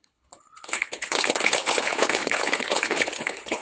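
A small crowd applauding. The clapping starts about a second in and lasts about three seconds.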